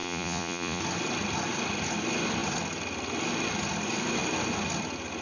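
Scooter engine running under throttle, with its idle just corrected by tightening the throttle cable and idle screw. The revs hold fairly steady, swell a little in the second half and ease off near the end.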